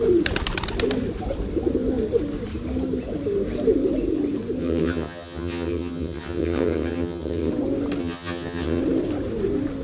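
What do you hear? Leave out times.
Domestic pigeons cooing continuously, many birds' coos overlapping into a constant warbling murmur, with scattered short clicks over it.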